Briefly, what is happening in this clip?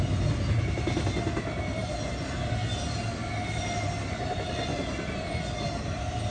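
A freight train of double-stack intermodal well cars rolling past: a steady rumble of steel wheels on rail, with a continuous high wheel squeal and occasional clicks as wheels cross rail joints.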